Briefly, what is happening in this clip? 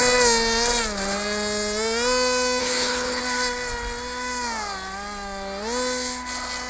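Small homemade airboat's propeller motor buzzing, its pitch rising and falling again and again as the throttle is opened and closed. It is loudest.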